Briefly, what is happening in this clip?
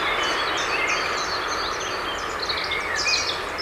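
Many songbirds chirping and singing in quick short notes over a steady, slowly fading rumble from a freight train moving away down the line.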